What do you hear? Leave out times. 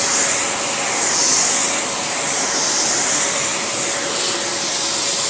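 Gravity-feed automotive paint spray gun hissing as it lays down base coat.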